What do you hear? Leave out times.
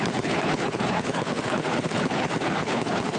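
Dense, continuous crackling and popping that goes on without a break.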